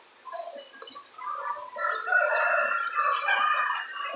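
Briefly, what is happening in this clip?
Papa-capim seedeaters singing from their cages, short chirps scattered throughout.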